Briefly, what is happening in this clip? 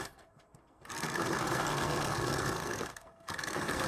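Sewing machine stitching a seam to close the open top edge of a sleeve. It runs in four stretches with brief stops between them.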